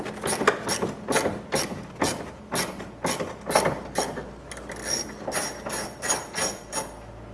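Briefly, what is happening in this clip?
Hand ratchet with a 7/16 deep socket and extension backing out a body bolt.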